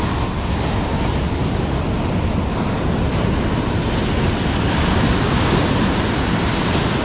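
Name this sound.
ocean surf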